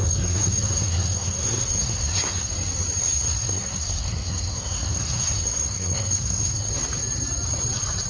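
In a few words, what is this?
vehicle engine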